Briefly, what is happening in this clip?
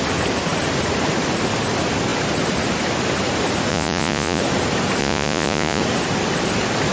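Waterfall: falling water making a steady, unchanging rush.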